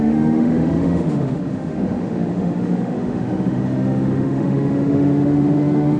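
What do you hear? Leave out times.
Car engine heard from inside the cabin while driving.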